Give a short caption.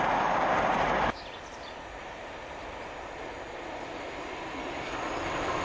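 Passenger trains of coaches running past at speed.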